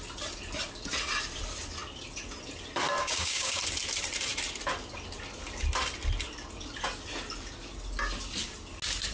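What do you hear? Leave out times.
Wooden spoon scraping and knocking against a metal pan as thick cooked milk-and-sugar paste is scooped out, with scattered light clicks, three longer scrapes and one low thump.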